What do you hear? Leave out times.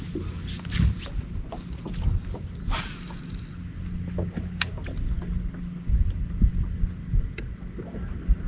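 Water sloshing against a bass boat's hull over a steady low hum, with a few short noisy rushes.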